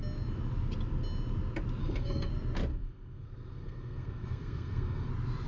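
2013 Volkswagen Passat's engine idling, heard inside the cabin as a steady low rumble, with a few clicks; the loudest click comes about two and a half seconds in, and the level dips briefly after it before climbing back.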